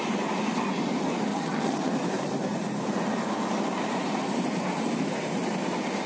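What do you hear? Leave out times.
A passenger train passes close by.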